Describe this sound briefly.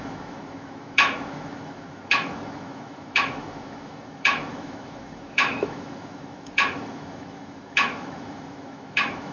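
A regular ticking.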